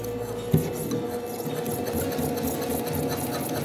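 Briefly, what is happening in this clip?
Baby Lock Accomplish straight-stitch sewing machine stitching an invisible zipper with the invisible zipper foot, running at a steady speed with a fast, even needle rhythm.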